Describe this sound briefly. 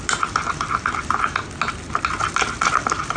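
Metal spoon stirring sauce in a ceramic bowl, clinking against its side again and again.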